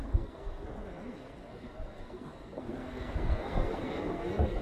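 Wind buffeting the microphone in uneven low rumbling gusts, stronger in the second half, over faint voices of people in the background.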